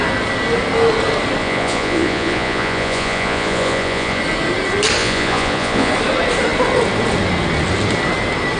cologne/bonn airport - hall d - departure area
soundmap nrw: social ambiences/ listen to the people - in & outdoor nearfield recordings
14 June 2009